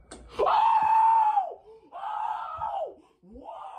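A woman screaming: three long screams, the first the longest and loudest, each dropping in pitch as it ends.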